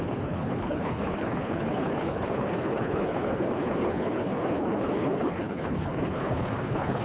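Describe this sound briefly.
Off-road vehicle riding a dirt trail: a steady rush of engine and wind noise.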